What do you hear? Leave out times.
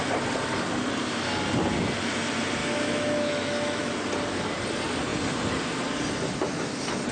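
Volvo crawler excavator working: diesel engine running under load with a hydraulic whine that comes and goes, and clanking from the tracks and bucket.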